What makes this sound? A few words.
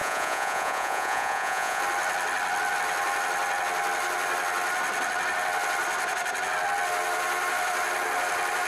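milling machine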